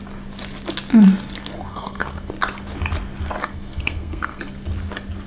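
A person chewing a mouthful of pizza crust dipped in a creamy dip, with many small wet clicks and smacks of the mouth. About half a second in there is a brief hummed voice sound that falls in pitch.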